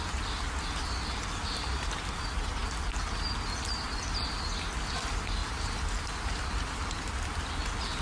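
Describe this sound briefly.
Steady low hum and hiss.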